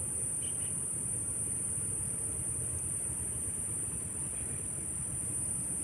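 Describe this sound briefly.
Insects singing: a steady, high-pitched drone.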